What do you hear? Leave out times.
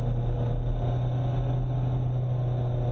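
Car engine running under way, its note rising and falling several times as the vehicle speeds up and slows, over steady road noise.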